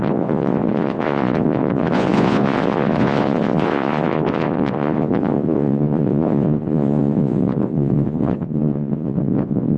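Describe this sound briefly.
Wind buffeting the phone's microphone: a loud, rumbling rush that swells and eases in gusts.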